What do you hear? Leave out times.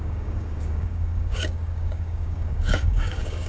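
A few short metal clinks and knocks.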